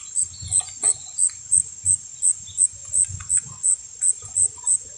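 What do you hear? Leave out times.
American crow pecking at birdseed on a wooden stump, a quick irregular run of dull taps.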